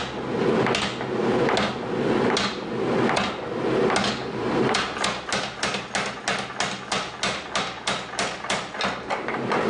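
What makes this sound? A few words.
power hammer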